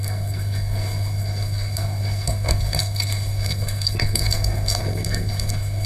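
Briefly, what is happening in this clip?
Small clicks and light scrapes of hands handling the metal and rubber parts of a rugged phone case and its tiny screws during reassembly.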